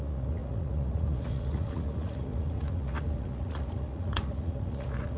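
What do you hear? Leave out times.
Steady low rumble and faint hum of a 1,000 ft Great Lakes freighter's engines under way, with a few small clicks and soft splashes of water.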